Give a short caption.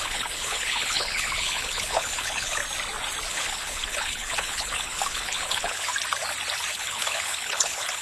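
Steady trickle of running water.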